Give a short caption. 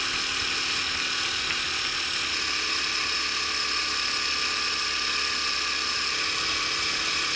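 Honda Super Cub 50's small single-cylinder four-stroke engine running steadily while riding, mixed with wind rush.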